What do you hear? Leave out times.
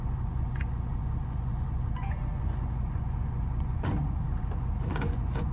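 Truck engine idling steadily under three sharp knocks.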